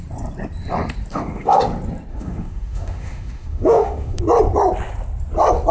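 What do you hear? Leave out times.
Dogs barking in play during a tug-of-war over a rope toy.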